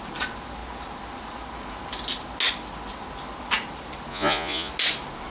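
Small plastic LEGO pieces rattling as they are picked from the pile, with two sharp plastic clicks about two and a half seconds apart as pieces are snapped or set down.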